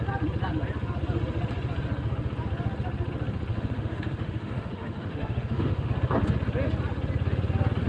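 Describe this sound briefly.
Motorcycle engine idling steadily close by.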